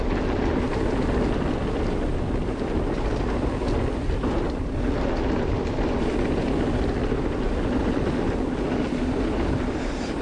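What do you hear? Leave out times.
Mountain bike ridden along a trail, heard from a helmet- or body-mounted action camera.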